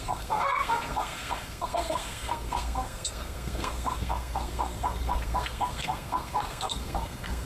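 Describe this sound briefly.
Utensils and dishes clinking and scraping in quick succession.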